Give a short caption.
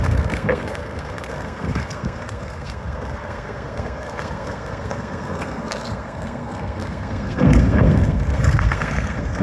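2021 Vmoto CPA electric motorbike's electric motor whining as it rides, its pitch rising and falling as it speeds up and slows down, over tyre and wind noise.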